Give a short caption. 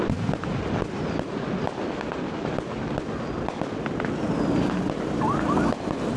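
Display fireworks going off.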